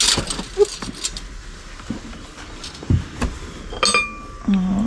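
Rustling as decorations are handled, a couple of soft knocks, then about four seconds in a single sharp clink of a ceramic piece against a porcelain plate that rings briefly. A short hummed voice sounds near the end.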